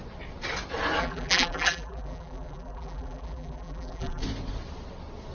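Standing Hankyu electric train: a steady low rumble, a few short hisses of compressed air in the first two seconds, then a heavy thud about four seconds in, typical of the air-operated doors closing.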